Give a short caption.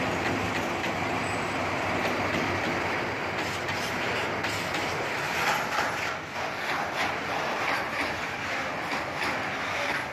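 TCDD DE 24000-class diesel-electric locomotive running as it passes.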